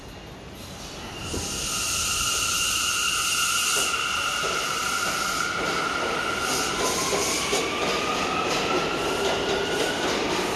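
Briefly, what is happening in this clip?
R179 subway train pulling out of a station.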